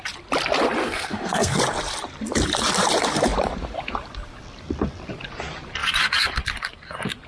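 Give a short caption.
Kayak paddling on calm water.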